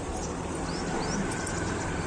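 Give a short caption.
Small birds chirping now and then over a steady outdoor background hiss, with a few faint clicks and rustles as okra plants are handled and pods picked.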